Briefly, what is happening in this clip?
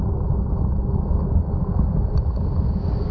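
Wind rumbling on the microphone of a camera mounted on a moving bicycle. Motor vehicles pass on the road alongside several times.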